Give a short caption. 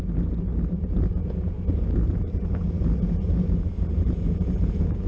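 Wind buffeting the microphone of a camera riding on a racing bicycle at speed: a steady low rumble with no break.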